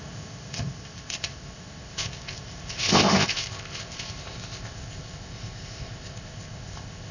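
Light metallic clicks and a short rattling clatter about two and a half seconds in: small metal parts and tools being handled against the steel amplifier chassis during soldering, over a faint steady hum.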